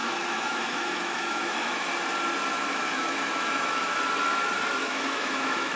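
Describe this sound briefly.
Proscenic 820S robot vacuum running across a hardwood floor: a steady whir of its suction fan and brush motors, with a faint high whine that drifts slightly in pitch.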